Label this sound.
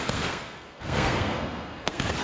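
fireworks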